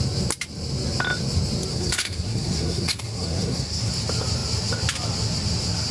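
Hammer breaking chunks of raw cotisso glass on concrete: several sharp strikes at uneven intervals, some followed by brief glassy clinks. Under them runs a steady background hiss and hum.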